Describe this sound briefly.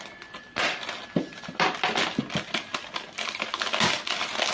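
Plastic film and bubble wrap crinkling and rustling as hands pull at it, with many sharp crackles and clicks.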